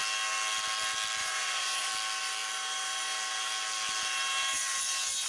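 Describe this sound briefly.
Robinson R44 helicopter whining with several steady pitches at once, like a chord.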